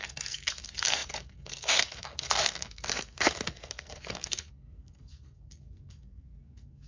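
A Disney Lorcana booster pack's foil wrapper is torn open and crinkled by hand, a dense run of crackling and tearing. It stops about four seconds in, and after that there are only faint light ticks.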